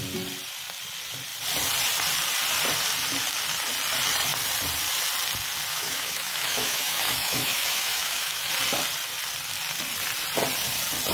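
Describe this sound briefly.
Vegetable fried rice sizzling steadily in a hot pan while a spatula stirs it, with short scrapes against the pan over and over.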